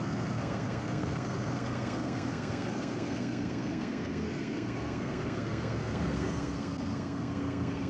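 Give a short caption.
Road traffic on a busy hill road.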